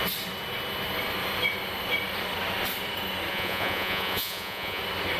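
Steady mechanical running noise of a twin-spindle CNC vertical turning lathe, with faint steady whining tones over it. Short sharp noises cut in three times.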